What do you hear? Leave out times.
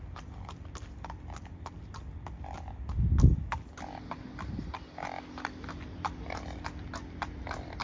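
A Thoroughbred horse's hooves clip-clopping on asphalt at a steady walk, an even run of sharp strikes.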